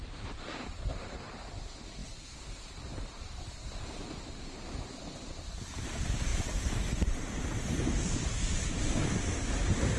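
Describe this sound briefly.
Wind buffeting a helmet-mounted GoPro microphone during a downhill run, with the steady hiss and scrape of sliding over packed snow.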